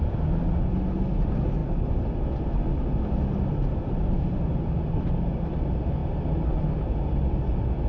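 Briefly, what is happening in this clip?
Off-road Jeep engine running at low speed while crawling, its pitch rising and falling with the throttle over a steady low rumble.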